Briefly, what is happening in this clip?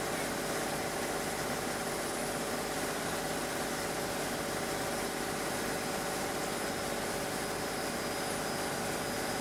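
A passenger river boat's engine heard from on board, running steadily under way as a hum of several steady tones, over the rush of the wake.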